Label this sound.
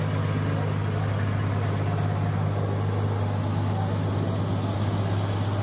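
train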